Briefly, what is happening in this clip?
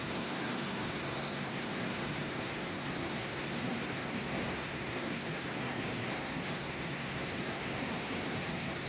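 Creek running high, rushing over flat rock ledges and spilling down small cascades: a loud, steady rush of water.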